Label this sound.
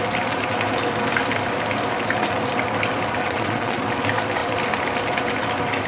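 frying oil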